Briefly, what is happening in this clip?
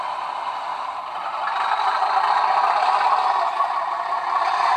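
A pair of model railway diesel locomotives running on track: a steady rattling whir of the motors and wheels.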